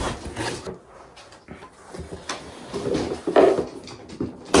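Hard plastic rifle case being handled and closed: scattered hollow knocks and clicks of the plastic shell, then one sharp, loud click near the end.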